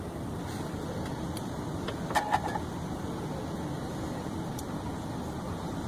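Steady low background noise with no clear pitch or rhythm, broken by two brief clicks about two and a half seconds in.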